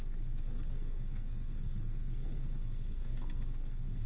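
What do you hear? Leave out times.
Small outboard motor running steadily at trolling speed: an even, low rumble.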